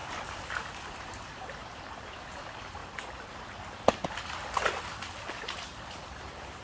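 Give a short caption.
Shallow stream trickling steadily over stones.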